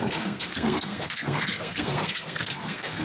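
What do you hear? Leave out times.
Old 22 hp desi black diesel engine running steadily under load, with rapid regular beats, driving a long flat belt and line-shaft pulleys.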